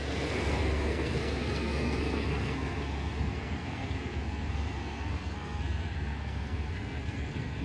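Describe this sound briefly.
Coaches of a departing passenger train rolling on the rails.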